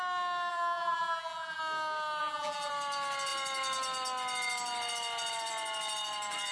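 Siren on a vintage red pickup-truck fire engine, sounding one long wail that falls slowly in pitch as it winds down.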